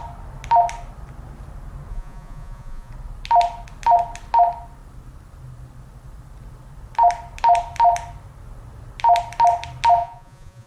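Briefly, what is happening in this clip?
Baofeng UV-5R handheld radio's keypad beeps as new frequencies are typed in.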